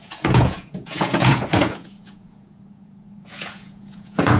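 Cardboard tablet box and its packaging tray being handled on a wooden table: a quick run of knocks and scrapes, a short pause, then a softer rustle and one sharp knock near the end.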